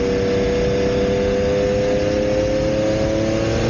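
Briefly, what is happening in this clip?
Porsche 956 Group C race car's twin-turbocharged flat-six heard from inside the cockpit at racing speed.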